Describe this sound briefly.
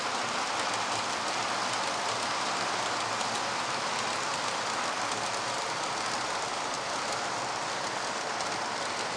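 Model train running along its track, heard from a camera carried on the train: a steady, even rolling noise of small wheels on rails and the drive running.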